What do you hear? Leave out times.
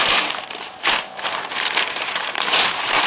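Newspaper sheets rustling and crinkling as they are moved about on the floor and pawed at, in irregular bursts with many sharp crackles.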